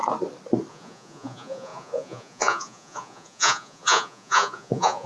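A person chewing and biting crunchy food close to the microphone: soft mouth sounds at first, then about five sharp crunches from about two and a half seconds in, roughly two a second.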